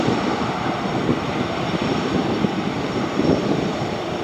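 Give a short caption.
Twin jet engines of an Airbus A320-family airliner running as it taxis onto the runway.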